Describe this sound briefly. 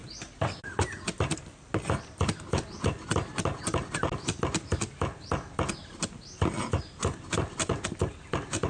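A cleaver chopping fresh red chillies on a wooden cutting board.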